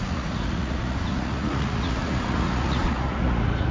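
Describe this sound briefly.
Road traffic.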